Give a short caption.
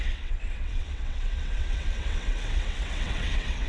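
California Screamin' steel roller coaster train running at speed on its track, heard as a heavy steady rush and deep rumble of wind buffeting a head-mounted action camera's microphone, with a few sharp clicks and rattles from the train.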